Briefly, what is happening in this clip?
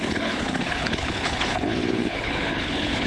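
Dirt bike engine at race pace, its pitch rising and falling again and again as the throttle is opened and closed, heard from a helmet-mounted camera.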